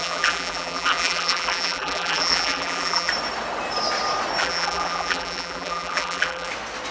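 Link-Belt excavator demolishing a building: metal squealing in short, repeated high-pitched bursts, with small clatters and knocks of debris between them.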